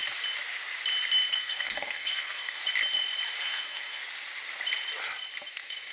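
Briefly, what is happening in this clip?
Shallow mountain stream running over rocks and small cascades, a steady rush of water.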